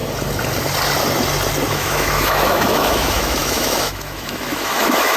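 Sea waves washing over a rocky shore, with wind on the microphone and a steady low hum underneath.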